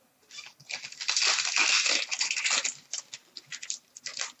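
Plastic hockey card pack wrapper crinkling as it is torn open and handled. The crackling is densest between about one and three seconds in, then comes in short scattered bursts.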